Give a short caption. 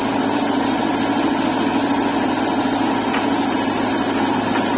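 JCB 3DX backhoe loader's diesel engine running steadily while the backhoe digs soil and loads it into a trolley.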